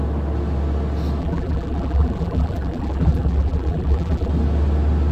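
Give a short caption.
Road noise inside a moving car on a wet highway: a steady low rumble from engine and road, with tyre hiss from the wet surface.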